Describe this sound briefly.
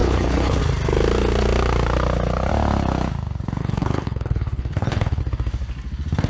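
Trail motorcycle engines revving, their pitch climbing and falling again and again as the throttle is worked, with more than one bike running at once in places.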